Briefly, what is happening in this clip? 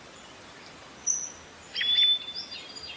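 Wild birds chirping and singing over a steady outdoor background hiss.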